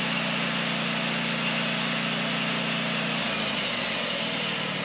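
Portable band sawmill's engine running steadily under load, its engine note changing about three and a half seconds in.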